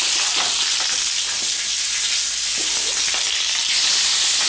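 Slices of veal kidney sizzling in hot oil in a frying pan, seared over high heat: a loud, steady hiss with a few faint crackles.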